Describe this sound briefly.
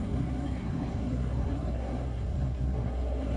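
Caterpillar 246D3 skid steer's diesel engine running steadily as the machine drives and works its bucket, with a higher whine that rises and falls in pitch.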